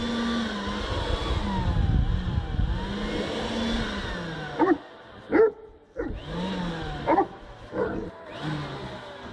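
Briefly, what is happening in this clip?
Handheld leaf blower running at high speed, its pitch dipping and recovering several times.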